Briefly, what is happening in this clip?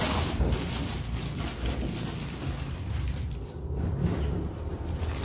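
Inflated latex balloons rustling, rubbing and bumping against one another as a small child wades through and sits down in a pile of them.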